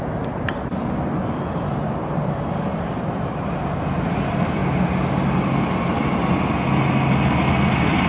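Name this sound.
vehicle engine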